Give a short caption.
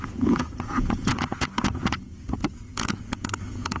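Kittens scrabbling about on fleece bedding: rustling and scratching with many small sharp clicks, over a steady low hum.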